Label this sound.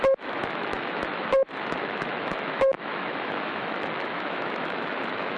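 shortwave radio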